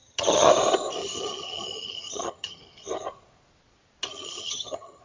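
Butane torch lighter hissing in spurts as its trigger is worked: one long spurt of about two seconds, a shorter broken one, then another near the end. It sputters and won't stay lit well, the torch running low on gas.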